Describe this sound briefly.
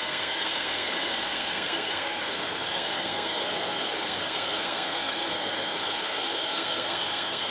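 Handheld hair dryer running, blowing a steady hiss of hot air.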